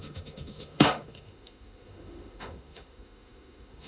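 Mostly quiet, with a sharp tap about a second in and a couple of fainter ticks later: a pencil being turned over and tapped against the drawing paper on a wooden desk.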